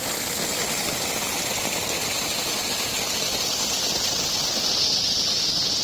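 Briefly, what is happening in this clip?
Water gushing from an outlet atop a concrete wall and splashing down a concrete channel: a steady, loud rushing.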